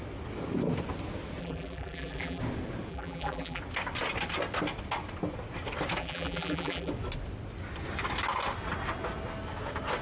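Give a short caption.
Irregular clicks, taps and knocks of hand assembly work on a car body: parts being fitted and clipped inside the shell.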